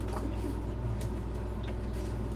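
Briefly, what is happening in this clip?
Steady low room hum, with a few faint ticks and rustles from a CD album booklet being held and its pages turned.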